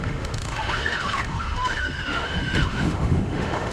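Wind rumbling on the microphone over choppy sea water washing against a fishing boat's hull: a steady, moderate noise.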